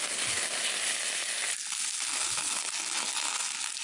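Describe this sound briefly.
Lamb steaks on metal skewers sizzling over a wood and charcoal fire, with the fire crackling and popping.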